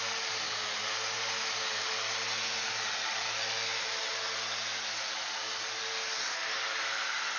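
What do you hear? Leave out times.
Electric angle grinder running with an 800-grit dry resin diamond polishing pad pressed onto a marble floor: a steady motor whine that wavers slightly in pitch over a dense grinding hiss.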